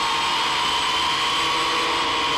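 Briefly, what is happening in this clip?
Octocopter's electric motors and propellers whining steadily in flight, several held tones wavering slightly in pitch.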